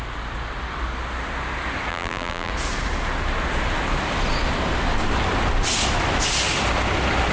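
City bus pulling in to the stop: a low engine rumble grows louder over the second half, then air brakes hiss in three short bursts near the end.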